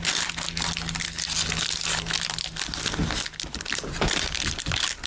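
Foil wrapper of a Pokémon trading-card booster pack crinkling and tearing as it is opened by hand: a dense, irregular run of crackles.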